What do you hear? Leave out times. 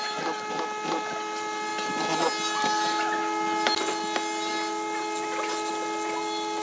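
Pieces of wood knocking and scraping against each other in irregular short knocks, over a steady, multi-toned hum that runs throughout.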